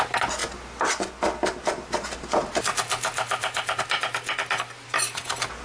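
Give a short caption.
Wide-bladed kitchen knife rapidly mincing carrot and other vegetables on a wooden cutting board, a fast run of even knocks.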